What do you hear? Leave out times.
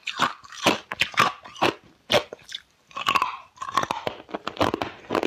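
Hard clear ice being bitten and chewed close to a lapel microphone: a dense run of sharp, crackling crunches with a few short pauses.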